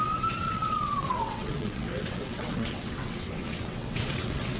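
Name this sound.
flamingo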